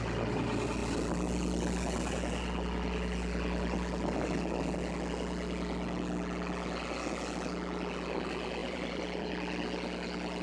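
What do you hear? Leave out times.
A skiff's engine running steadily beside breaking surf, with white water rushing over rock ledges.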